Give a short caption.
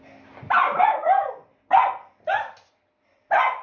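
Cavalier King Charles spaniel puppy barking in play at a balloon.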